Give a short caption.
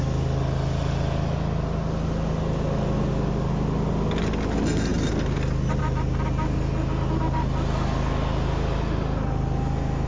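Stiga front-deck ride-on mower's engine running as it is driven.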